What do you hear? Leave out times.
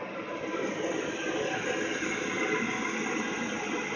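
A steady mechanical drone with a faint hum running through it.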